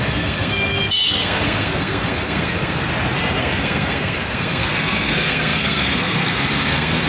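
Street traffic: motor vehicles running past in a steady rumble, with a brief high horn-like tone about a second in.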